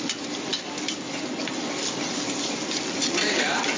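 Egg frying in oil on a large flat iron griddle, sizzling steadily, with scattered sharp metal clicks and taps of utensils.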